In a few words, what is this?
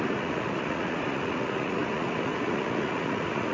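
truck engine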